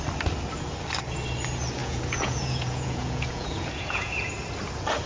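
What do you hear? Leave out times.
Outdoor woodland ambience: scattered short bird chirps over a faint steady background, with a few sharp clicks.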